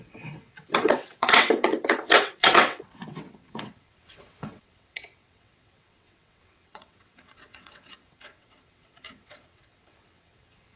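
Metal bar clamps being set on a glued-up plywood block: a quick run of sharp clacks and knocks as the clamp bars and jaws are handled and tightened. Later come a few faint, light ticks.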